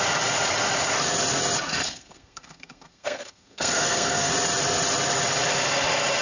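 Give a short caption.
Pillar drill running with a twist drill cutting into a small metal part.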